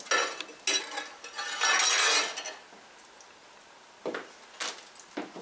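Hot coals and embers being scraped out of a wood-fired brick bake oven with a metal tool, clearing the preheated oven for baking: sharp scrapes and clinks across the brick floor, a longer scrape about one and a half seconds in, then a few lighter knocks.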